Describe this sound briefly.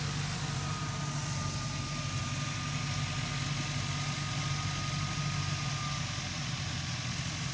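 A 640 tractor's diesel engine running steadily under load, driving a thresher, with a thin steady whine over the engine hum.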